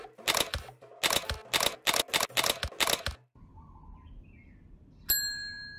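A rapid run of sharp clicks for about three seconds, then a quiet pause with faint chirps, then a single bright bell-like ding that rings on.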